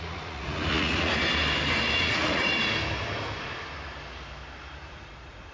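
A vehicle passing close by: the sound swells to a peak about one to two seconds in and then fades away, with a whining hiss over a low steady hum.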